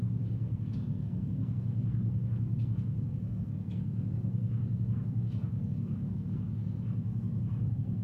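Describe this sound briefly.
Electrical appliance noise.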